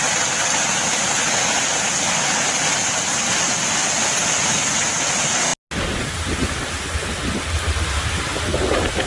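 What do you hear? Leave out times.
Heavy tropical-storm rain and rushing floodwater make a steady, loud hiss.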